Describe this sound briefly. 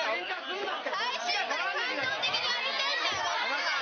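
Several people talking at once, their voices overlapping in a continuous jumble of chatter.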